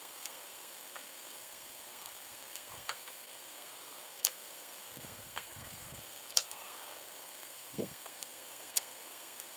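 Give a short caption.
Irregular small, sharp clicks and ticks from a jeweller's screwdriver and fingers handling the plastic and metal parts of a Nikon zoom lens's rear mount.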